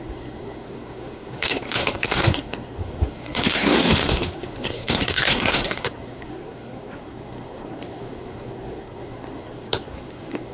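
Crinkly plastic candy packaging being handled in three short bouts of crackling between about one and a half and six seconds in.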